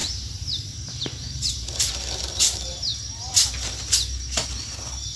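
Steady high-pitched trill of crickets, with sharp short chirps falling in pitch every half second or so and a low hum underneath.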